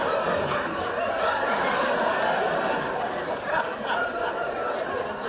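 Sitcom studio audience laughing together, the laughter slowly dying down toward the end.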